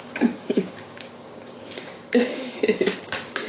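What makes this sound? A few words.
candy wrapper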